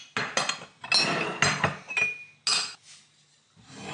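Empty glass jars being set out, clinking and knocking against each other in a quick series of strikes, one leaving a brief glassy ring.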